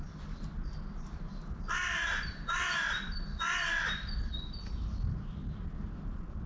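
Carrion crow cawing three times, about a second apart, each caw harsh and about half a second long.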